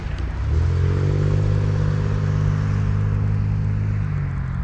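Norfolk Southern freight locomotive's horn sounding one steady, multi-note blast of about four seconds, starting just under a second in.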